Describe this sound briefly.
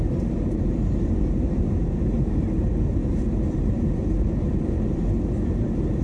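Steady jet engine and airflow roar heard inside the passenger cabin of an Airbus A321neo in flight, loud and even, with most of its weight in the low end.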